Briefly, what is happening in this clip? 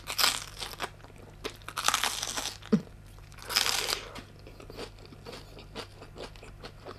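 Close-miked eating.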